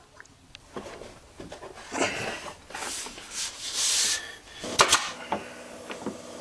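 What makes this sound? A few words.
nail gun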